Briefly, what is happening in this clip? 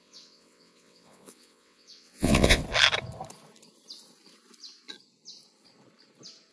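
Parakeets chirping in short, high calls repeated throughout.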